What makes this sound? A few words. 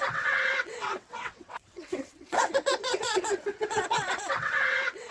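baby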